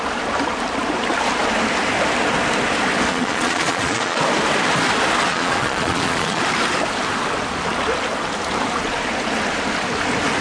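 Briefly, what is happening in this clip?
Ocean waves washing in.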